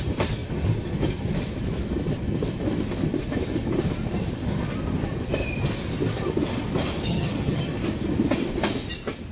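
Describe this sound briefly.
Express passenger train running along the track.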